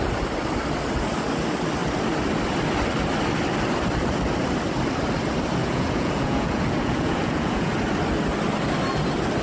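Steady rush of sea surf breaking on the shore below, mixed with wind, with a low rumble of wind on the microphone.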